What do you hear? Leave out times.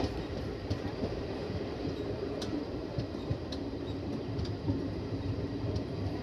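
Indian Railways express passenger coach running along the track, heard from its open doorway. Wheels on rail give a steady rumble, with scattered sharp clicks.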